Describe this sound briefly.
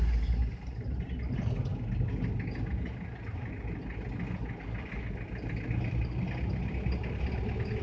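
Engine and road noise of a trotro minibus, heard from inside its cabin while it drives.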